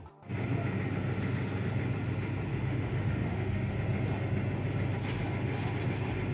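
Pressure washer running, its motor and pump humming steadily under the hiss of the water jet spraying a motorcycle. The sound starts abruptly about half a second in.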